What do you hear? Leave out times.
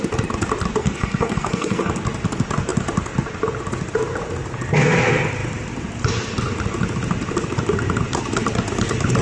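Two basketballs finger-dribbled low and fast on a hard court floor, a quick patter of small bounces.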